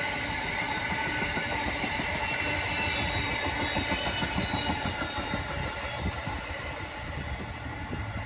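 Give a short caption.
Amtrak passenger train hauled by a Siemens ACS-64 electric locomotive passing at speed.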